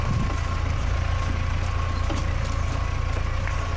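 A motor vehicle's engine running steadily, a constant low hum with a faint steady whine above it.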